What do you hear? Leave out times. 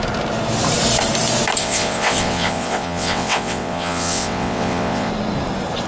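Pickup truck driving slowly, heard from inside the cab: a steady hum.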